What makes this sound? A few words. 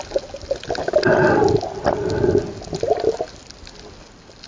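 underwater water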